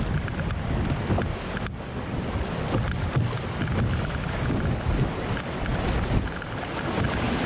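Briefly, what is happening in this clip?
Whitewater rapids rushing and churning around a canoe as it runs through them, steady and loud, with heavy wind buffeting on the microphone.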